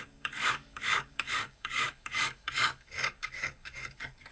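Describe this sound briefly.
Needle file rasping back and forth over the soldered metal claws of a small copper-tube owl foot held against a wooden bench pin.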